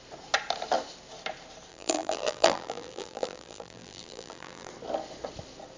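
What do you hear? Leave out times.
Scattered light clicks, taps and clatter of a headlight lens and trim ring being handled and seated by hand into the headlight opening of a wooden model jeep grill.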